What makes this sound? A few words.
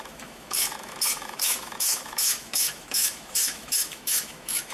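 ratchet wrench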